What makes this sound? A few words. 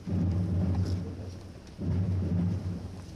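drum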